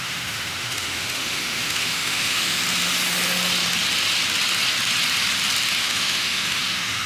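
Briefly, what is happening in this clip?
KATO N-gauge 485-series model train rolling over plastic viaduct track: a steady, hissing rattle of small wheels on rail.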